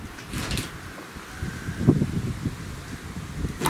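Footsteps and rustling of someone moving about handling a camera: a cluster of low, irregular thuds about two seconds in, with short hisses near the start and the end.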